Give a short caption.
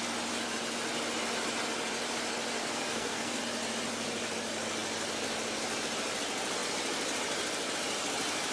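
Kamper diesel engine of a vintage 60 kVA generator set running steadily and a little rough.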